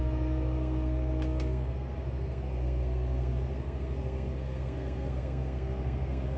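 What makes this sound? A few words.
engine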